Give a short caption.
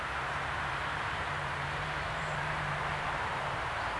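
A distant train approaching a closed level crossing: a steady rushing hiss that slowly grows louder.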